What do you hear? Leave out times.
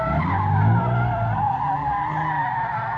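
BMW drift car sliding through a drift, its tyres squealing continuously with a wavering pitch. Under the squeal the engine revs rise and fall repeatedly.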